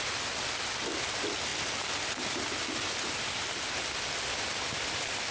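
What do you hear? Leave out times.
Steady rain falling on a plastic-sheet shelter roof, an even hiss of drops hitting the taut plastic.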